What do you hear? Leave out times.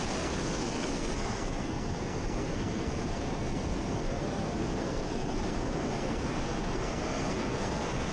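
Ocean surf washing and breaking in the shallows, a steady rush of water, with wind rumbling on the microphone.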